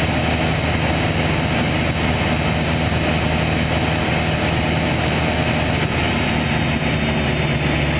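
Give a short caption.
Cabin drone of a Piper PA-28 Archer in flight: its four-cylinder Lycoming engine and propeller running steadily under wind noise.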